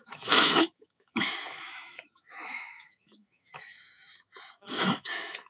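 Close-up mealtime eating and drinking: a run of short, breathy, noisy bursts such as slurps, gulps and sharp breaths from people eating rice and drinking water. The loudest burst comes about half a second in and another near the end.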